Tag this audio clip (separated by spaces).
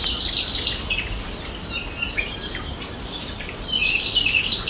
birds pacific rain-forest field-recording trail rainforest bird nature national-park volcanoes-national-park jungle hawaii south-pacific